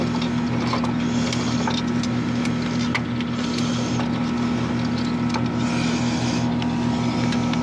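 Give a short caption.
Scattered clicks and knocks from a metal LED floodlight fixture being handled and fastened, over a steady low hum.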